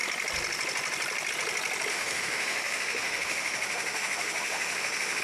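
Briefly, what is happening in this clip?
Small motor of a miniature engine-driven water pump model running steadily.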